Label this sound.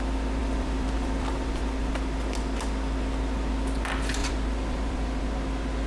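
machine hum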